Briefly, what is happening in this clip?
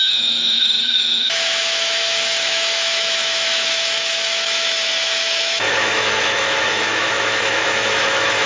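Electric power tools running steadily with a motor whine, in several short clips that change abruptly, each at a slightly different pitch.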